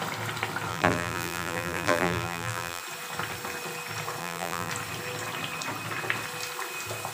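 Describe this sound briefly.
Malpua frying in deep hot oil: a steady bubbling sizzle, with a few sharp clicks of the metal slotted spoon against the pan.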